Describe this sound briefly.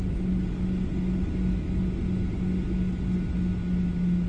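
Boeing 737-800's CFM56-7B jet engines at taxi power, heard from inside the cabin: a steady drone over a low rumble, with a faint high whine.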